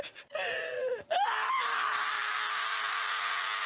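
A dog screaming while it is held and restrained. It gives a couple of short cries, then about one and a half seconds in one long, loud scream held at a steady pitch.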